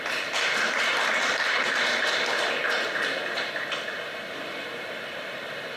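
Audience clapping that swells about a second in and dies away over the next few seconds.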